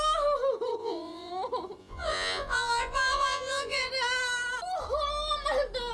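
A woman wailing and sobbing loudly in long, drawn-out cries that rise and fall in pitch, with a gasping breath between cries about two seconds in.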